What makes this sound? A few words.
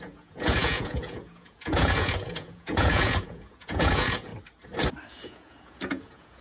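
motorcycle engine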